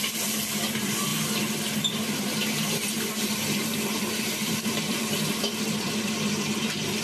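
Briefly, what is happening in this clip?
Shrimp frying in oil in a wok over a gas burner: a steady rushing sizzle and burner roar, with a steady low hum underneath.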